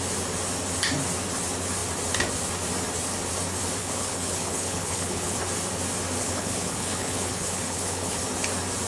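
Handling noise of an AR-15 lower receiver as its stock is refitted: light rubbing and a few scattered faint clicks over a steady hiss, with a sharper click near the end.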